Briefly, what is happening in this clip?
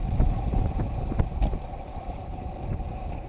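Wind buffeting the microphone of a camera riding on a fast road-bicycle descent.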